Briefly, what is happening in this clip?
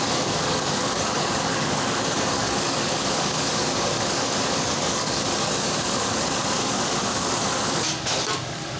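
A spatula clacks and scrapes against a pan as spicy pork trotters are stir-fried.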